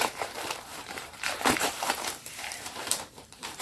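Plastic packaging crinkling as it is handled, in irregular crackles.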